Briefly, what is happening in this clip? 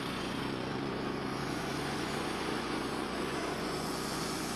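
Diesel engine of a Case 580K backhoe loader running steadily.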